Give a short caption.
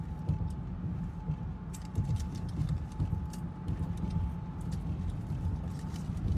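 Road and engine noise inside a car's cabin at highway speed: a steady low rumble.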